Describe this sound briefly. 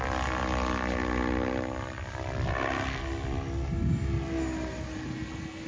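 SAB Goblin Genesis radio-controlled helicopter flying aerobatics: its rotor hum rises and falls in pitch as the model passes and manoeuvres. There are several louder whooshes from the blades.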